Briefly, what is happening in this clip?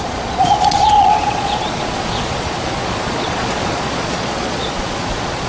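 Birds calling.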